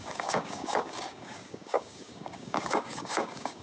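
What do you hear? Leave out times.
A claw hammer striking a wooden tapping block laid on plywood: about a dozen sharp wooden knocks in uneven groups with short pauses, knocking a plywood roof sheet into place.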